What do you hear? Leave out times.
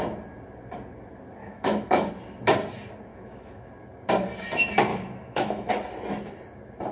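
Irregular knocks, bumps and rattles of a T8 LED tube and the elevator's ceiling light fixture being handled while a busted tube is taken out.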